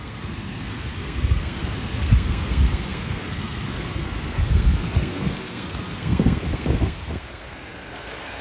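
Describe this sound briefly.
Gusting wind buffeting the microphone in heavy low rumbling blasts.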